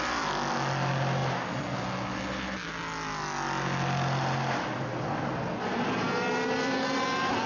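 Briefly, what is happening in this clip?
Endurance race cars (LMP2 prototypes and a GTE car) driving past on a wet circuit, engines revving up and dropping in pitch again and again as they shift gears and go by, with several cars overlapping.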